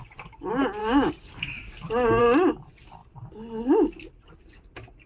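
Pug whining three times in drawn-out calls that waver in pitch; the middle one is the longest and loudest.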